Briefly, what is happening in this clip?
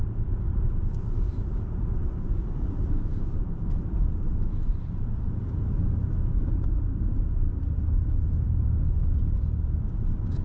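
Porsche 718 Boxster S's turbocharged flat-four engine running while the car drives, over tyre and road rumble.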